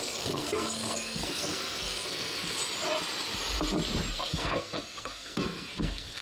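A steady hiss with many sharp clicks, knocks and clinks scattered through it.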